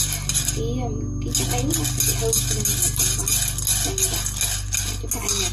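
Metal tongs scraping and clinking against a stainless steel pan as pumpkin seeds are stirred while dry-roasting, with the seeds rattling. Quick clinks, several a second, with a short pause about half a second in.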